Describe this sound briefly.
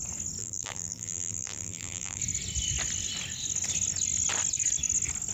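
A steady, high-pitched insect trill, like crickets chirring in the grass, with scattered faint clicks.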